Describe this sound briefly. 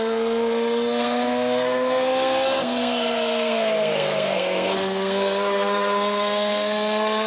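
Mini super stock race car's engine heard from inside the cockpit at speed. The pitch climbs slowly down each straight.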